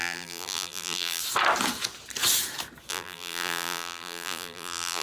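Rustling and scraping of a picture book's paper pages being handled and turned, with a louder swish about one and a half seconds in.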